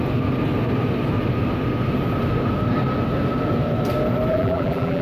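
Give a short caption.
Seoul Subway Line 8 train pulling out of a station, heard from inside the car: a steady rumble with the whine of the traction motors slowly rising in pitch as it gathers speed.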